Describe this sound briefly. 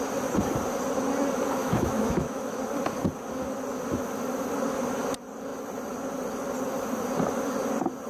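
Dense, steady buzzing of a honeybee colony swarming over an opened hive, with occasional sharp knocks of the wooden hive boxes being lifted and set down.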